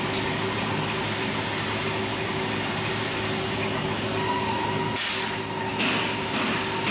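Steady machine hum of a robotic welding cell as the robot arm swings through its moves, with a higher whine joining in about four and a half seconds in.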